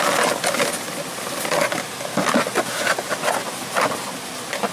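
Cardboard shipping box and blister-carded action figures being handled: a burst of cardboard rustling and scraping at the start, then a few sharp clicks and taps of card and plastic knocking against the box.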